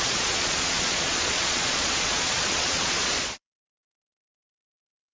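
Television static: a steady hiss of white noise that cuts off suddenly about three seconds in.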